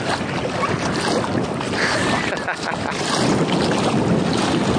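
Wind buffeting the microphone over water lapping and splashing around kayak hulls in a strong current. About halfway through come three brief sharp sounds close together.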